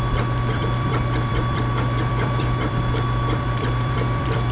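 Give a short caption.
Cuia-engraving machine running steadily through an engraving job on a chimarrão gourd: fast, even mechanical ticking over a steady low hum and a thin steady tone.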